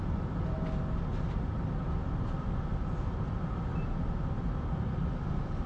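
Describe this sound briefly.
Steady low rumble and hum inside the cab of a Hanshin 5500-series electric train standing at a platform, with its onboard equipment running.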